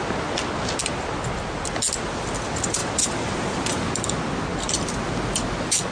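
Metal handcuffs being snapped onto a person's wrists: a faint string of short, sharp, irregular metallic clicks as the cuffs ratchet closed.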